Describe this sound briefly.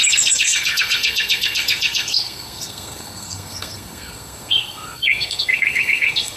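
Sparrows chirping and chattering in short phrases of quick, repeated notes and trills, with brief pauses between them.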